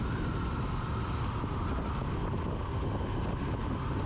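Motorcycle running at road speed, with steady wind rush over the microphone.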